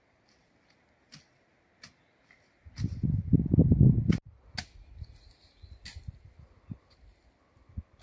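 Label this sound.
machete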